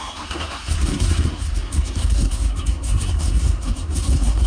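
Swapped 6.0-litre V8 in a Silverado being started after a new fuel pump install: from about half a second in it turns over with a loud, uneven low rumble.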